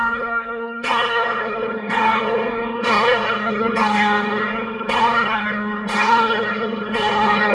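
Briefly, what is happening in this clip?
Swinging church bells of the Lutherkirche ringing up into a full peal.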